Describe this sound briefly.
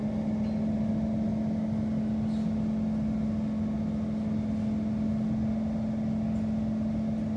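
Steady electrical hum and ventilation noise inside a Kawasaki C151 MRT car standing at a station, holding one constant low tone.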